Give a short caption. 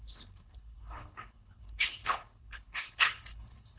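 Water being scooped and splashed by hand over a baby monkey held above a plastic basin.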